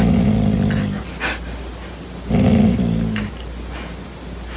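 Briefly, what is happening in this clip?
A dog growling low in three short bouts, with scattered light clicks between.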